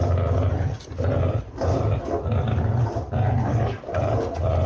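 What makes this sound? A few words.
dog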